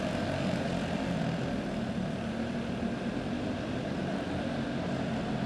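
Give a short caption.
Several dirt racing karts' single-cylinder clone engines running hard together in a pack, a steady buzzing drone that swells and dips slightly as the karts circle the track, heard in an indoor arena.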